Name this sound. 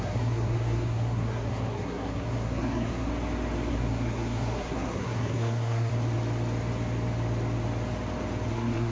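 machinery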